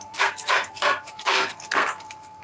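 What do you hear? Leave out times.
Close-miked chewing and lip-smacking of a person eating spoonfuls of vegetable biryani.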